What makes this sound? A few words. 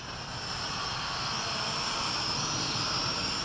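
drone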